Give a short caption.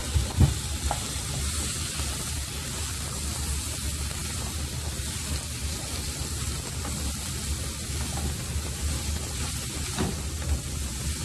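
Cauliflower florets sizzling in hot oil in a pan as a wooden spatula stirs them through fried onions.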